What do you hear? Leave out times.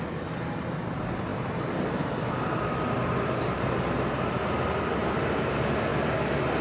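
Road traffic with heavily loaded diesel trucks passing.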